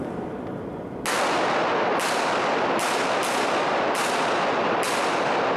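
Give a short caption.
Handgun shots fired in three quick strings of several shots each.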